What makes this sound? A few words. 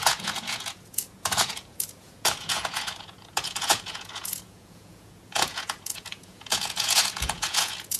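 plastic beads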